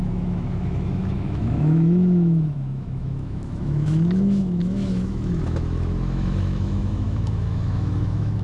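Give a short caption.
Several supercar engines running at low speed.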